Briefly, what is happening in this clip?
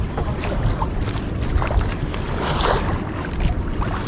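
Wind buffeting the microphone and sea water lapping against a small outrigger boat.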